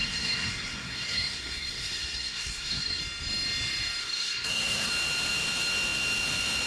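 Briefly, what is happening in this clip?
AV-8B Harrier's Pegasus vectored-thrust turbofan running with a steady high whine over a jet rumble as the jet hovers.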